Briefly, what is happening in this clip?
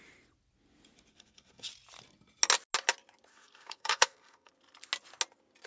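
Scattered sharp taps and clinks from a tape measure and a metal speed square being handled and set down on a table saw's metal top while boards are marked with a pencil.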